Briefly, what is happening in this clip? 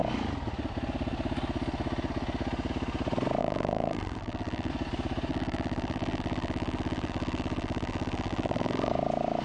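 Dirt bike engine running steadily at low speed.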